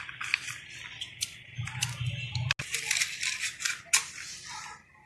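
Small knife cutting through crisp roasted almonds against a nonstick pan, making a run of sharp irregular clicks and cracks. The clicks thin out near the end.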